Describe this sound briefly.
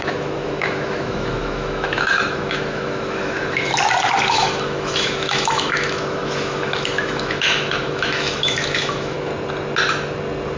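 A knife cutting oranges on a plastic cutting board and a hand-held citrus squeezer pressing the halves, with juice dripping and splashing into a glass bowl.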